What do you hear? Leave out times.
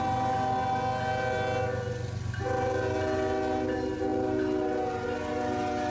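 CN freight train's lead diesel locomotive approaching a grade crossing and blowing its multi-tone air horn in the crossing pattern: two long blasts, a short one.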